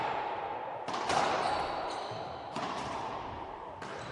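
Racquetball rally: the hard rubber ball cracking off racquets and court walls, four sharp hits (two close together about a second in, then near three seconds and about four seconds in), each ringing on with a long echo in the enclosed court.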